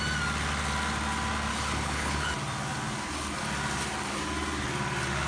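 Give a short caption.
Fiat 640 tractor's diesel engine working hard under a heavy load, hauling a loaded sugarcane trolley through soft, wet ground. The engine note is steady.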